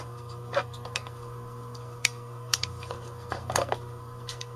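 Irregular light clicks and taps of small metal carburetor parts and the cast Autolite 1100 carburetor body being handled and set down on a plastic parts tray, with a steady low hum underneath.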